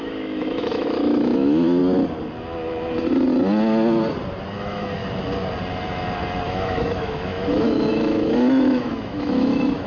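Small engine of an off-road trail vehicle running under way, revving up and easing off several times as the rider works the throttle.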